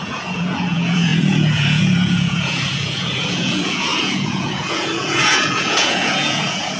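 Honda GX160 single-cylinder four-stroke engine on a Tigon RM80 rammer running. It gets louder for a couple of seconds soon after the start, then settles to a steadier run, with a few sharp clicks a little past the middle.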